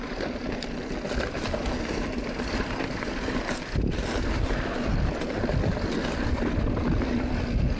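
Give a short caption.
Mountain bike riding fast on a dirt trail, heard on the rider's camera: wind buffeting the microphone, tyres on loose dirt, and the bike clattering over bumps.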